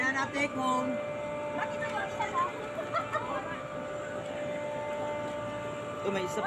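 Steady hum of running industrial machinery, holding several constant tones, with voices talking over it at the start and again near the end.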